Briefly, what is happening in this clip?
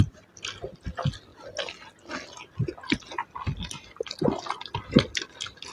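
Two people chewing mouthfuls of rice and dal (dal bhat), with irregular wet clicks and smacks from their mouths.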